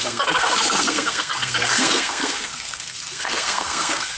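Water splashing and sloshing in shallow swamp water. A brief voice-like sound in the first second or two is followed by quieter splashes.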